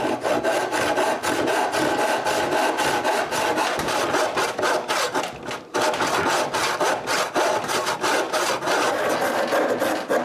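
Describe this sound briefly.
Hand saw cutting tenons in a wooden board with quick back-and-forth strokes.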